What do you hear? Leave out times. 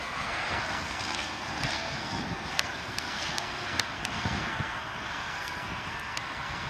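Boeing Stearman biplane's radial engine running steadily as the aircraft flies overhead, a continuous drone with a few faint clicks.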